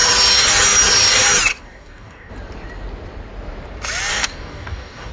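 Cordless drill driver running steadily with a motor whine as it drives a screw into the arbour's timber, stopping about one and a half seconds in; a brief second burst follows about four seconds in.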